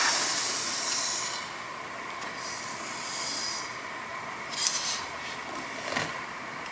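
Dry granular ingredients (sugar, salt, baking powder) poured onto a heap of flour: a few short, soft hissing trickles of falling grains.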